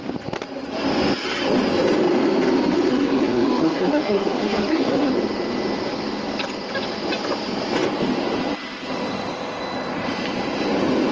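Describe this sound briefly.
Melbourne tram in motion, heard from inside the car: a steady rolling rumble of steel wheels on the rails and running gear, with scattered faint clicks from the track and a faint high ring in stretches.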